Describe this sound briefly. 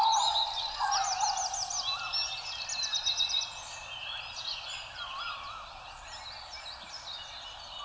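Several birds calling over one another.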